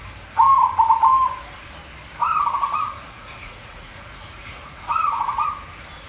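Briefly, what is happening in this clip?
Caged zebra dove (perkutut) cooing.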